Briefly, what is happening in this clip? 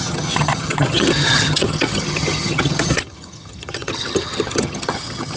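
Clicks and rattles of plastic wiring-harness connectors being released and unplugged, with the harness wires handled and shuffled behind a pickup's kick panel.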